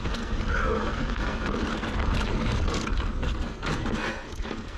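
Mountain bike rolling fast over rocky desert singletrack: tyres crunching on dirt and stone, with frequent sharp rattling knocks from the bike as it hits rocks, and wind buffeting the camera microphone. A brief falling squeak sounds about a second in.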